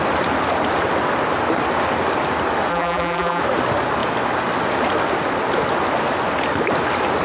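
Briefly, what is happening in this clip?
River water rushing steadily over rocks, with a few faint clicks.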